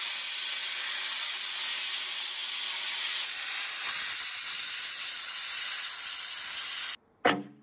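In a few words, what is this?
cutting torch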